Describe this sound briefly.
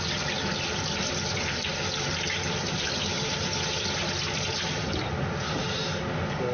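Flour-coated vegetable pieces frying in hot oil as tempura.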